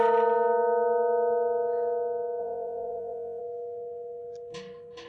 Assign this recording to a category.
Sound effects > Objects / House appliances